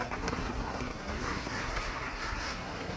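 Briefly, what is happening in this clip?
Mountain bike running down a rough trail: tyres rolling over rock and gravel and the bike rattling steadily, with wind rush on the microphone.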